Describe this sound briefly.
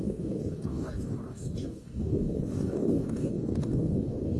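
Wind buffeting the camera microphone in a steady low rumble.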